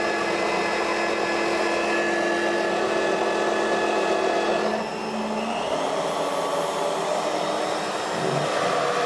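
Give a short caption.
Bosch GSB 21-2 RCT corded drill in a drill stand, running and drilling a 5 mm hole through 5 mm steel plate. Its motor note shifts a couple of times.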